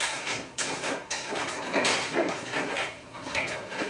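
Irregular metallic clanks and rattles of tools and bolts being handled as the bearing bolts are taken out to drop a go-kart's rear axle.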